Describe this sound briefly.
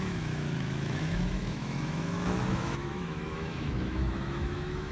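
Ducati 1199 Panigale's V-twin sport-bike engine revving hard as it launches away, the pitch climbing and dropping with each gear shift.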